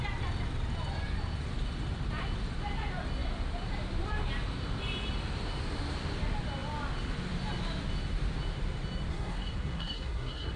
Jianguo Rd., 台中市, Taiwan - Walking on the road
Walking on the streets, Traffic Sound
Taichung City, Taiwan